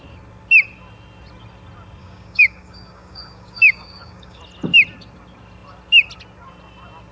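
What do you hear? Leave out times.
Osprey calling.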